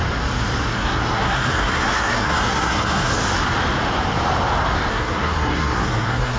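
Metro train running along a depot track at a distance: a steady rumble and hiss that swells in the middle and fades again.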